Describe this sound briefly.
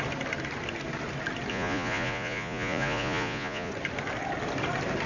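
Continuous clatter of a LEGO Great Ball Contraption loop running: many LEGO modules working at once, with small plastic balls rattling and clicking through the lifts, tracks and hoppers.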